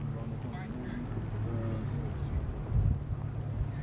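Wind buffeting the microphone in a steady low rumble, with a stronger gust about three seconds in, under faint voices of a group talking.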